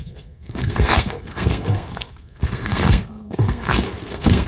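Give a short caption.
Brown packing tape and cardboard of a taped carton being ripped open by hand, in a string of short irregular rips and crinkles.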